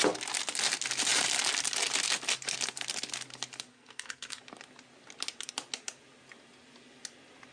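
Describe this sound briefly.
Clear plastic packaging bags crinkling as they are handled and pulled from a box.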